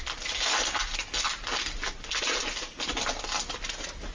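Foil wrapper of a Pokémon XY booster pack being torn open and crinkled by hand: a run of crackly rustles, loudest about a second in and again about two and a half seconds in, dying away near the end.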